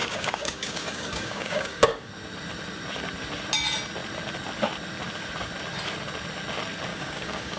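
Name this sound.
whisk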